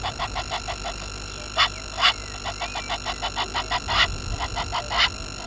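Frogs calling: fast trains of short clicking notes, about six or seven a second, broken by a few louder single notes.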